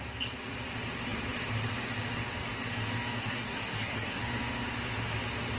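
Steady background room noise: a low hum with a faint hiss, and no distinct sound events.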